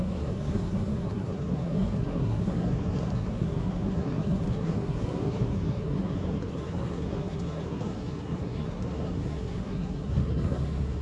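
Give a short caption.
Inside a car's cabin on a wet road in the rain: steady low drone of the engine and tyres on wet pavement.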